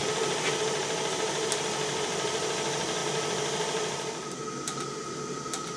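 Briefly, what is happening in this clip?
Stuart 7A model steam plant in steam: the small vertical steam engine running steadily off its brass boiler, a fast mechanical whirr over a hiss of steam.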